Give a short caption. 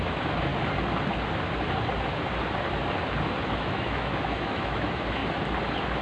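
Water running steadily along a small ditch, an even rushing with no break.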